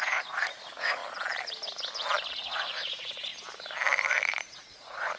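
A breeding chorus of many frogs croaking at once, their short calls overlapping, each frog calling differently, some calls a rapid rattling train of pulses. The loudest call comes about three and a half seconds in.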